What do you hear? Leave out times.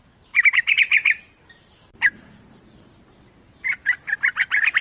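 Young yellow-vented bulbul calling.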